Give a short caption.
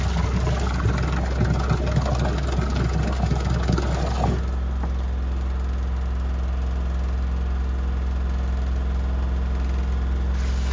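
Water from a hose gushing into a blocked drain inspection chamber, flushing the standing water away.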